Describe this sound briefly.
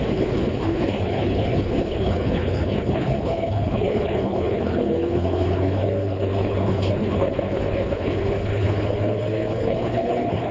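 BMW M3 GT4's V8 race engine heard from inside the cockpit, accelerating in several rising sweeps through the gears.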